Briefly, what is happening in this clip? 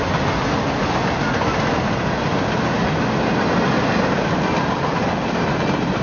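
Freight cars of a long general merchandise train rolling past: boxcars, tank cars and centerbeam flatcars. The wheel-on-rail noise is loud and steady.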